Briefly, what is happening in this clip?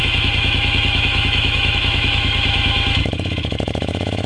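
Honda NC750X's parallel-twin engine idling steadily.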